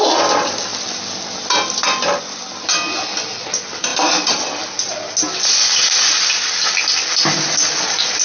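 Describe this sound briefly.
A slice of bread coated in biuli dal (urad dal) batter frying in oil in a steel kadai: a steady sizzle, with clicks and scrapes of a steel spatula against the pan.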